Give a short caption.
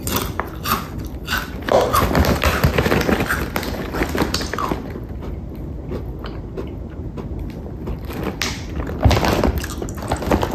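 Potato chips being bitten and chewed close to the microphone.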